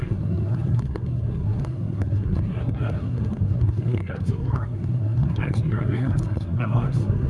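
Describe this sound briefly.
Steady engine and road rumble heard from inside a moving car's cabin, with voices talking now and then over it.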